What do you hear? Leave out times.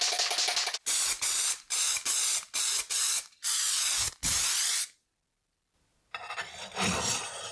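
Close-up hand-work sounds on a flat steel bar.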